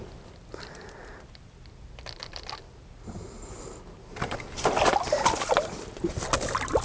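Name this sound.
water splashing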